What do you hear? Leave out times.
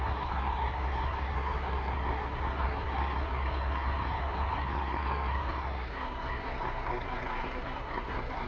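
International 4800 dump truck's diesel engine running steadily while its dump body is lowered from the raised position.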